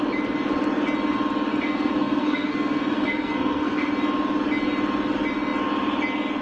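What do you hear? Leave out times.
Three-rail model train running along its track, heard from on board: a steady mechanical hum of motor and wheels rolling on the rails.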